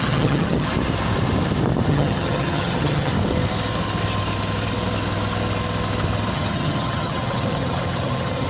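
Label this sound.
engine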